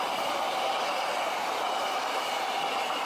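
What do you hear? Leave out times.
High-speed electric train passing at speed: a steady rushing noise of wheels on rail and air, with a held whine running through it.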